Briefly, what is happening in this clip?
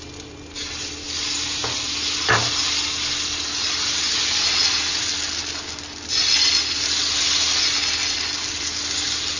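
Semolina batter sizzling on a hot iron griddle as it is poured and spread with a steel ladle.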